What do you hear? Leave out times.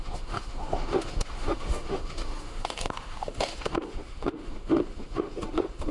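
Close-up crunching of a dry chunk of Chinese loess (compacted clay soil) being bitten and chewed: rapid, dense crackles and grinding crunches.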